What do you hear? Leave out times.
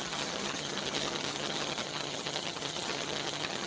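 Steady wind rush over a motorcycle-mounted camera's microphone while riding at speed, with the motorcycle's engine running underneath.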